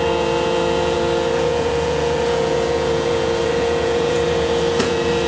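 Engine and deck machinery of a purse-seine fishing boat running with a loud, steady hum, and a single sharp knock a little past four seconds in.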